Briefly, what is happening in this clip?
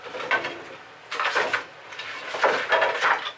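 Old wooden boards and a large board sheet being handled and laid onto a wooden table: irregular knocks, clatters and scrapes.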